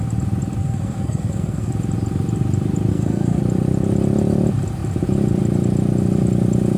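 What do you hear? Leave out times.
Steady low rumble of road traffic, with motorcycle engines running close by.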